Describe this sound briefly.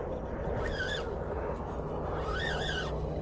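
Spinning reel being cranked against a hard-pulling leopard shark.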